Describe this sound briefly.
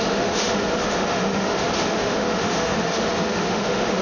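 Kitchen range hood exhaust fan running with a steady hum, joined now and then by light clicks and clinks of kitchenware.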